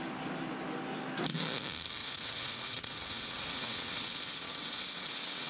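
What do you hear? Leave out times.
Lincoln 175 MIG welder striking arcs on a steel cart frame.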